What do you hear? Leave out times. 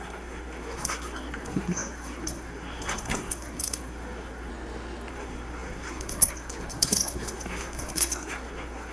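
Two poodles play-fighting on a couch: short dog noises and scuffling come in irregular bursts.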